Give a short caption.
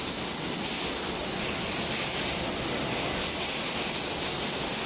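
PCB laser marking machine and its production line running: a steady mechanical noise with a constant high-pitched whine.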